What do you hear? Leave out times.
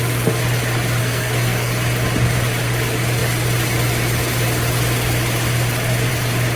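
A steady low hum throughout, with scattered light knocks and taps from a kitten pawing and nudging a hair straightener on a wooden floor.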